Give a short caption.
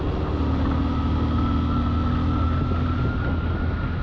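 Suzuki Gixxer SF motorcycle's single-cylinder engine running steadily while riding, with wind noise on the microphone.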